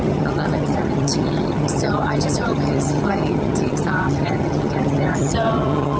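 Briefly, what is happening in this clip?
Steady roar of a Boeing 737 airliner's cabin in flight, with a woman's voice talking quietly over it.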